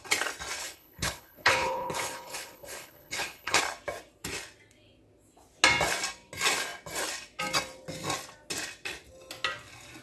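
Wooden spatula scraping and knocking against a dry frying pan, stirring whole spices as they dry-roast, with no oil yet in the pan. The strokes pause briefly about halfway, then carry on.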